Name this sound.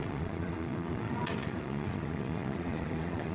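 wind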